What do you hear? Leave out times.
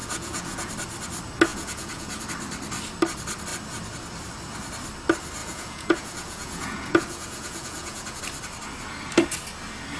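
Coloured pencil shading on drawing paper, a steady rubbing of the pencil across the paper.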